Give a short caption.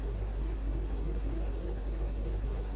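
Scania 143M truck's V8 diesel engine running steadily.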